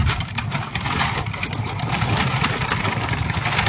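Lego train cars rolling along plastic Lego track, their plastic wheels clattering and clicking busily over the rails.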